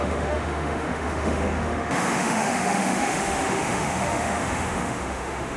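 City street traffic with a low engine hum, and the sound changing abruptly about two seconds in. People can be heard talking in the background.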